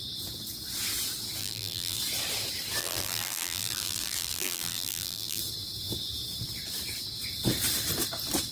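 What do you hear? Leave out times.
Steady high-pitched insect drone.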